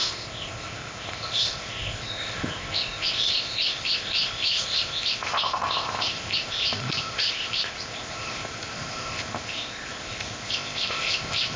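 Small birds chirping in quick runs of high notes, about five a second, twice over. About five and a half seconds in there is a brief, louder rapid pulsing sound.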